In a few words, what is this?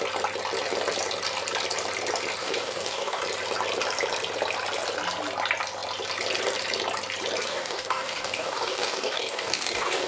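water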